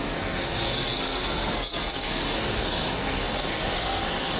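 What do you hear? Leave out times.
Small birds chirping at daybreak.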